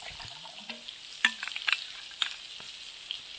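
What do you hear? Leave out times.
Food sizzling in a frying pan over a small wood fire, a steady hiss with scattered sharp clicks and crackles.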